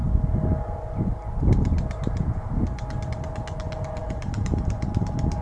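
Outdoor ambience: an irregular low rumble of wind on the microphone, a steady distant hum, and a fast run of faint ticks through the middle.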